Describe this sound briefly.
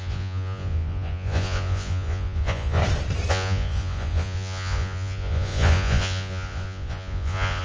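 Irregular thuds and shuffles of bare and padded feet on foam mats and of gloved punches during MMA sparring, a few sharper hits standing out, over a steady low hum.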